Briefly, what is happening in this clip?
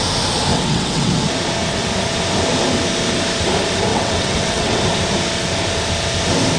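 Pressure washer spraying water onto a car's hood.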